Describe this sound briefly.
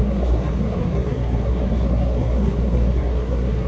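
Steady low rumble inside the cabin of an Embraer E195 jet taxiing slowly, its engines at idle.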